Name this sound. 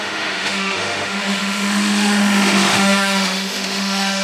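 race car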